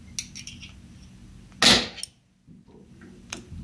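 A single sharp metallic click a little under two seconds in, ringing briefly, from the quill feed trip mechanism of a Bridgeport milling head being worked by hand, with a few faint small clicks and taps of metal parts before and after it.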